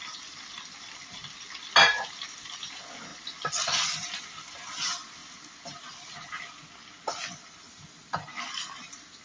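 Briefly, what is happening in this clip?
Wooden spoon stirring and knocking against a stainless steel pot of frying cauliflower, potato and aubergine, over a steady sizzle.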